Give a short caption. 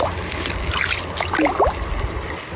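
Creek water rushing steadily over a shallow riffle.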